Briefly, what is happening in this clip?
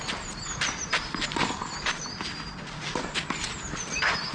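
Tennis rally on a clay court.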